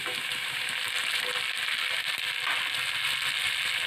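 Hot oil sizzling as chopped tomatoes are added to fried onions in a pan, the sizzle growing louder, with a few light clicks of a spoon against the bowl and pan.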